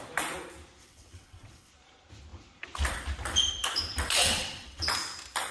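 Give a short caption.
Table tennis ball clicking off the bats and table.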